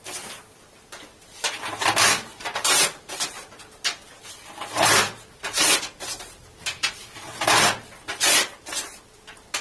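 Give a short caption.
Book pages being ripped out and torn in half by hand.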